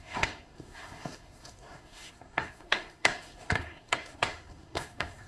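Red silicone spatula patting and pressing crumbly gur papdi mixture into an aluminium tray: one sharp tap, then a quick run of sharp taps, about three a second, in the second half.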